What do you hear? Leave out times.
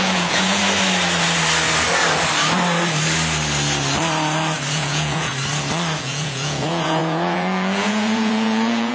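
Rally car engine at high revs on a stage, its pitch rising and falling again and again through gear changes and lifts, getting louder as the car approaches.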